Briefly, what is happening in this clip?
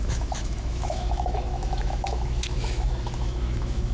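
Felt-tip marker scratching across a canvas in short strokes as a signature is written, with a few small clicks, over a steady low hum.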